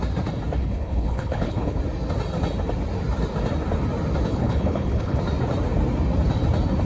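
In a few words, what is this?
freight train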